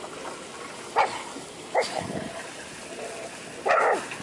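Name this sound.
dog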